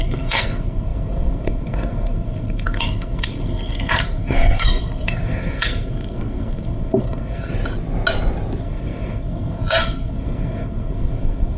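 Metal cutlery clinking and tapping against a plate while cutting into and lifting a wedge of gelatin dessert, in separate sharp clinks a second or two apart, the loudest about nine and a half seconds in.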